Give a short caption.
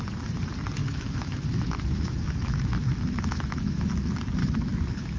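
Steady rain, with many small drop ticks over a low rumble.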